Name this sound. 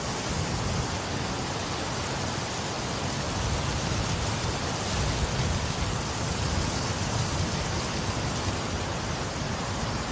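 wind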